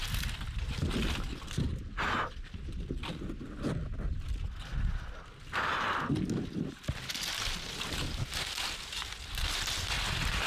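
Brush rustling and twigs snapping as leafy branches are pushed and broken, an irregular crackle with two louder bursts about two and five and a half seconds in.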